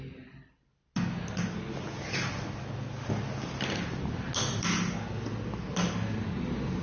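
Jigsaw puzzle pieces being handled and pressed into place: scattered light taps and clicks, the loudest two close together about four and a half seconds in, over a steady low hum. The sound drops to silence for about half a second near the start.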